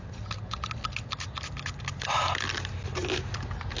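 Handling noises: small clicks and taps of plastic packaging and containers, with a short hiss of a breath spray pump about two seconds in, over a steady low hum.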